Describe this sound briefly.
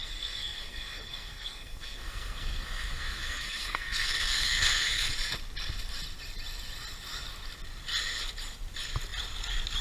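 Brushless-powered 1/10 RC truck (ARRMA Typhon 6S BLX based) running on gravel.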